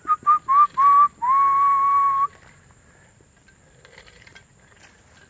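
A person whistling a short call: one rising note, four quick short notes, then a long held note, over about three seconds.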